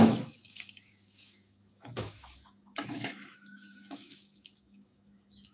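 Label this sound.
cooking pan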